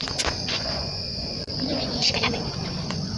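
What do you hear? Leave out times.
Insects trilling steadily, a continuous high-pitched drone.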